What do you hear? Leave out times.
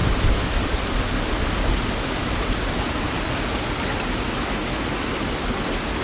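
Water rushing steadily through a wooden flume, an even hiss.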